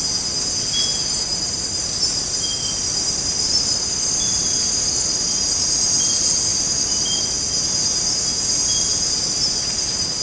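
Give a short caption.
Night chorus of crickets and other insects: several steady high-pitched trills layered together.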